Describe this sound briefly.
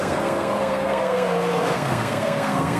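Engines of several winged open-wheel dirt-track race cars running hard as they lap the speedway. Their pitch repeatedly rises and falls as they accelerate, pass and lift through the turns.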